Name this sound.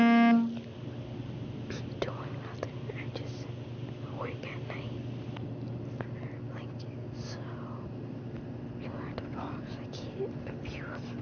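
horn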